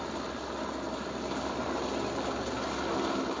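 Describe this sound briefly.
Helicopter running steadily at close range: turbine engine and rotor noise.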